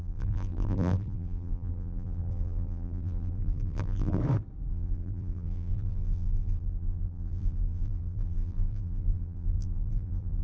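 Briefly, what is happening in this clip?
Car driving slowly on a wet street, heard from inside the cabin: a steady low rumble of engine and tyres, broken by four brief swishes.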